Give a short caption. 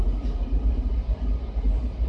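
Washington Metro 7000-series railcar in motion, heard from inside the car: a steady loud rumble of wheels and running gear on the track, with faint whining tones, one slowly falling in pitch.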